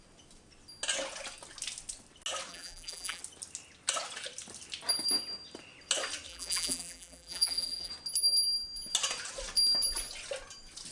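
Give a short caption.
A desi cow being milked by hand: squirts of milk striking a pot in quick, irregular strokes. A thin high tone comes and goes.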